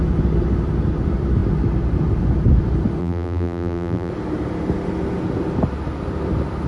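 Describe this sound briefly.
Steady low rumble of a car's engine and tyres, heard from inside the cabin while driving.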